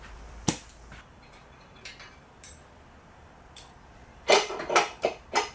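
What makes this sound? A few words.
impact wrench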